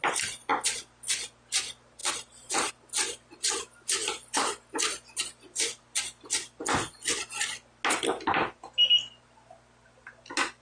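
Chef's knife chopping green bell pepper on a wooden cutting board: a steady run of knocks, about three a second, that pauses briefly near the end before a few more chops.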